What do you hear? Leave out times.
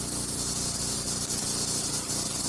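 Steady hiss with a low, even hum and no other sound: the background noise of a silent film's transfer, which has no soundtrack.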